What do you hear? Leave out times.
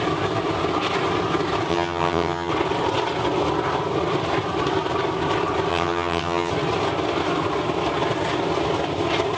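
300 kW waste-oil burner firing into a furnace, a steady, loud, unbroken noise with no change in level.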